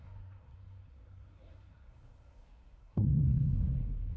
shouzu, china, bells - shouzu, china, drum
drum, tower, play, china, shouzu